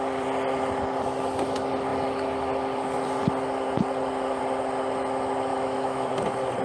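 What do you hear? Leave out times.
Steady running hum inside a car.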